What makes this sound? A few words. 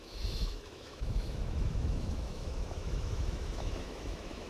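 river water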